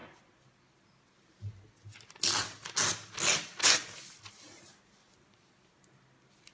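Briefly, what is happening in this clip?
Folded newspaper being torn into a long strip along the edge of a steel ruler: two runs of quick ripping strokes.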